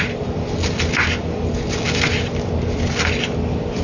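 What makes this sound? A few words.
knife cutting cabbage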